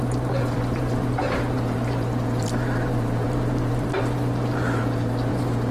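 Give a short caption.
A utensil clinking and scraping against a pan as cooked ground turkey is scooped into a bowl.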